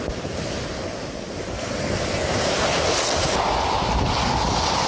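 Small surf breaking and washing up a sandy shore, with wind on the microphone, growing louder in the second half. A single short click sounds just after the start.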